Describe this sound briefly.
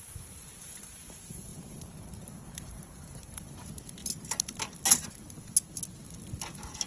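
Red oak chunk-wood fire crackling under a wire-mesh grill with food sizzling on the grate, sharp pops now and then over a low steady rumble.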